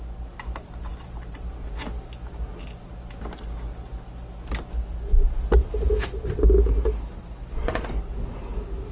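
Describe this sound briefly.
Scattered light clicks and taps of audio cables and RCA plugs being handled at the back of a stereo amplifier, over a low steady hum.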